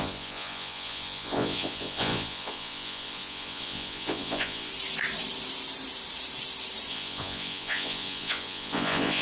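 A toddler's lip smacks and small mouth clicks while eating cashew butter off a metal spoon, scattered over a steady hiss. A louder cluster of sounds comes near the end.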